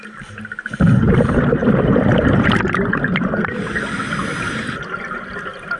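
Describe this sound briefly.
Scuba diver breathing through a regulator underwater.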